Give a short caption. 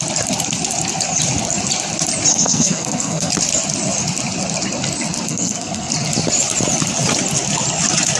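Small forest brook running steadily between snow banks, with songbirds singing faintly in the background. A few sharp ticks stand out above the water.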